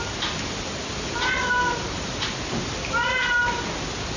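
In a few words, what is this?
cat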